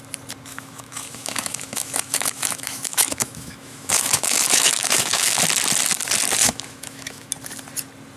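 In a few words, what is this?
plastic bag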